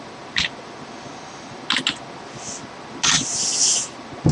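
A few scattered computer keyboard key presses and clicks, the loudest just past the middle, followed right after it by a short breathy hiss of a puff on a tobacco pipe.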